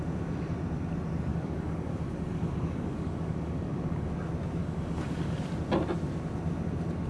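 Steady low rumble of wind buffeting the microphone, with a brief knock about five and a half seconds in.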